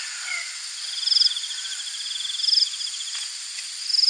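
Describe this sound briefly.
Insects chirping in a steady repeating pattern.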